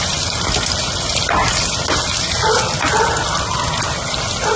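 Tomato and onion chunks sizzling in butter in a frying pan as a utensil stirs them, with a few sharp knocks of the utensil against the pan, the loudest about one and a half seconds in.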